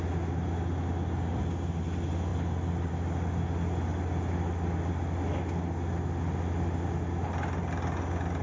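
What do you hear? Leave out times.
Borewell drilling rig running steadily while drilling, a loud, even machine drone with a strong low hum and no pauses.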